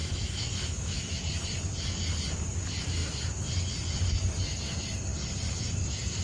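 Crickets chirping in a steady, pulsing chorus, over a constant low rumble.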